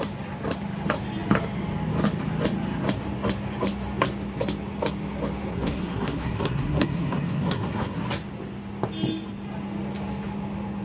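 Large tailoring shears cutting through cotton dress fabric: a run of crisp blade snips, about three a second, thinning out near the end, over a steady low hum.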